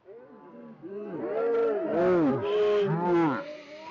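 Several people hooting and cheering in long wordless calls that rise and fall in pitch, overlapping and building from about a second in.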